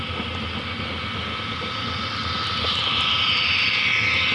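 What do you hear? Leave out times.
Model freight train running around a layout, heard from a car in the train through an action camera's waterproof case: a steady rumble of wheels on the track with motor hum.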